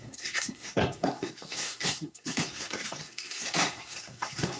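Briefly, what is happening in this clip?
Scissors cutting packing tape on a cardboard shipping box, with tape tearing and the cardboard flaps scraping and crackling as the box is pulled open. The snips and crackles come irregularly.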